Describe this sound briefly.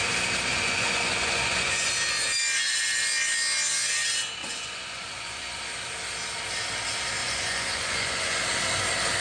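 Radial arm saw motor spinning up with a rising whine.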